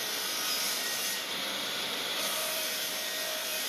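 Makita miter saw running, its blade cutting through a wooden door molding with a steady, even whine.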